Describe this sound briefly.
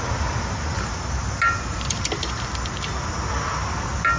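A socket ratchet on a long extension working the upper starter bolt loose, giving scattered sharp metallic clicks and clinks.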